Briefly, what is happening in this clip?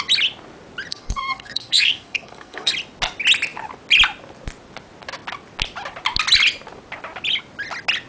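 Pet budgerigars warbling and chirping in quick, chattering runs of short high notes.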